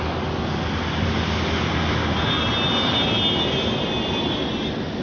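A motor vehicle passing on the road: engine and road noise that swell toward the middle and ease off near the end, with a high whine in the middle of the pass.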